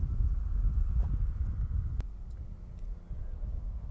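Wind buffeting the camera microphone, a rough, uneven low rumble, with a single sharp click about two seconds in.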